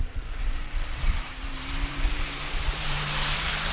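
A vehicle engine running under load while driving off-road, its pitch climbing slightly partway through. There is a heavy low rumble with wind buffeting the microphone, and a rushing hiss that swells near the end.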